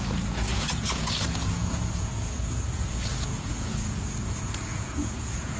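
Pembroke Welsh Corgi puppies moving about: faint patter with a short cluster of clicks and scratches between a half and one and a half seconds in, over a steady low hum.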